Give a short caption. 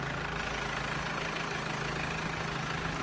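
Bull HD96 backhoe loader's diesel engine running steadily.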